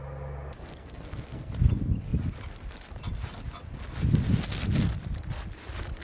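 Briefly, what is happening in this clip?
Footsteps and rustling on dry leaf litter.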